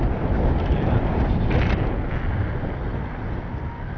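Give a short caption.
Wind buffeting the microphone of a camera on a mountain bike riding fast, mixed with tyre rumble and rattle over brick pavers.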